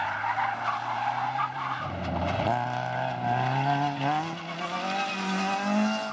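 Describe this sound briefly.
A small car's engine revving hard through tight slalom turns, with tyres squealing and skidding on tarmac. The engine note sags.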